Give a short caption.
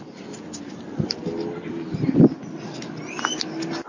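Casting sand being packed by gloved hands and a stick in a plastic bucket.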